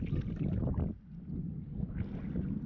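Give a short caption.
Shallow river water splashing and sloshing as someone wades through it, with water pouring out of a plastic bowl back into the river.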